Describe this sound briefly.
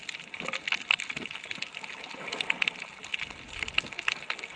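Underwater coral reef ambience: a steady watery hiss full of dense crackling clicks.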